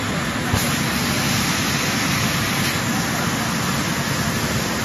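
Machinery of a wood veneer sanding and UV roller-coating line running, a loud steady noise without a clear rhythm. There is a single brief knock about a second in.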